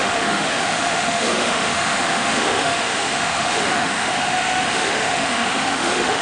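LNER A4 Pacific 4-6-2 steam locomotive hauling its train out of the station: a loud, steady rush of steam and running-train noise with no clear break or change.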